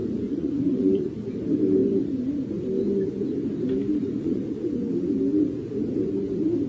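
Several domestic pigeons cooing, their low, rolling coos overlapping one another continuously.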